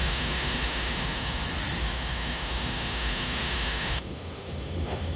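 Airbrush hissing steadily as it sprays paint. The hiss cuts off abruptly a little over three and a half seconds in, leaving a much fainter hiss.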